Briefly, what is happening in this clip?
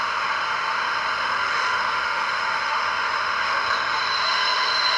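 Steady running sound from a model electric locomotive standing still: an even hiss with several steady tones.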